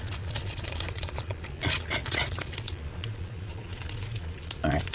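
Paper and craft materials being handled: intermittent rustling and crinkling with a few short sharp clicks, busiest about two seconds in and again near the end, over a low steady hum.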